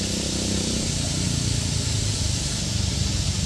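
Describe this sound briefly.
Hammer blows on a metal tool held against a truck's wheel-hub nut.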